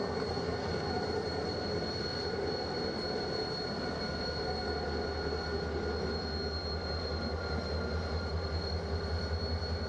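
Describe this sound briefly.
A slow-moving rake of empty freight wagons squeals steadily as its wheels grind through the yard curves and points, with several high squeal tones.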